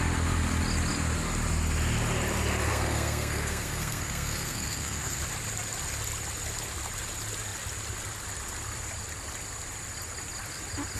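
A motorcycle engine passing and fading away over the first few seconds, leaving a steady high insect drone over faint hiss. A single sharp click near the end.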